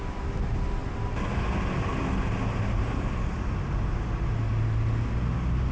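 City street ambience: a steady low rumble of traffic. It turns a little brighter and hissier about one and a half seconds in.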